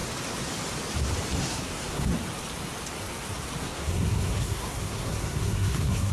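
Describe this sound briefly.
Steady rain falling, with low rumbles of thunder.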